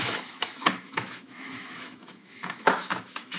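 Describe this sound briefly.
Plastic bottom cover of a Dell G15 laptop being pried loose with a plastic pry wedge: irregular clicks and snaps as the case clips let go, mixed with plastic scraping and rubbing and a few longer scrapes as the laptop is handled on the desk.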